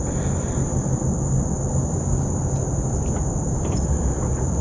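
Steady high-pitched chorus of insects, a continuous even trill, over a low steady rumble, with a few faint small clicks in the second half.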